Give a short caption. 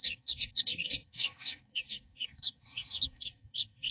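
Common myna nestlings begging while an adult feeds them.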